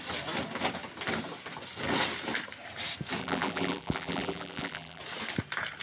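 Potting soil being poured and tipped into a plastic pot around a plant's roots: an irregular rustling, pattering noise, with two sharp knocks in the second half.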